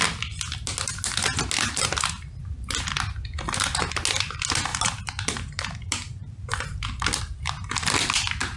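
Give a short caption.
Clear plastic bags around plastic model-kit sprues and a car body shell crinkling as hands lift and turn them.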